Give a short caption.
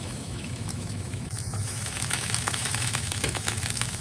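Food sizzling in a frying pan: mushrooms, a fried egg and rapeseed greens frying in oil.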